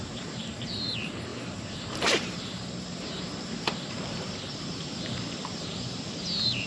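A fishing rod whipped through the air on a cast, one sharp swish about two and a half seconds in, followed a second and a half later by a faint click. Underneath is a steady faint insect drone.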